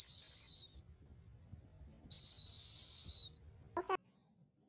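A golden retriever blowing a blue plastic whistle held in its mouth: two long, shrill, steady blasts, the second a little longer, a little over a second apart.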